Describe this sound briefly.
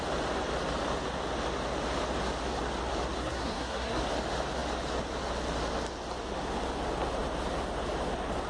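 Steady rush of a fast mountain river over rapids, with a Volvo truck's diesel engine running low and even underneath.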